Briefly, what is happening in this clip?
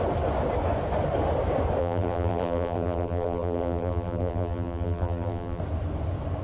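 Hankyu 7300-series electric train (Toyo IGBT VVVF traction) running along the line, heard from inside the car. There is a steady rumble of wheels on rail with a steady hum and scattered clicks over the rail joints.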